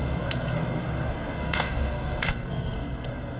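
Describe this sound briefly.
Arnis sticks clacking against each other in close-range stick-fighting drills: four short, sharp clacks.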